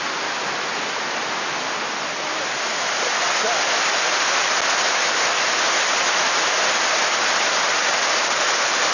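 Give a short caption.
Mountain stream and waterfall rushing: a steady, even whoosh of cascading water.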